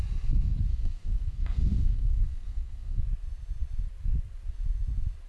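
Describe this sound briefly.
Low, uneven rumbling noise on the microphone, with faint hiss above it.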